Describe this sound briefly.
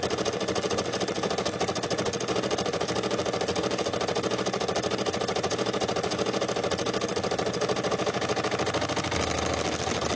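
Brother SE600 embroidery machine stitching steadily: a fast, even rattle of needle strokes.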